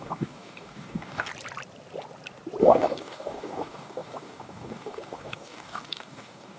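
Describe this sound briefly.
Waterlogged wet sand squelching and gurgling under a bare foot that presses and works into it. It comes in uneven bursts with small crackling clicks.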